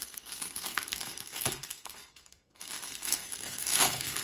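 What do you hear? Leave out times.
Clear plastic packaging crinkling as a wrapped muslin swaddle blanket is handled.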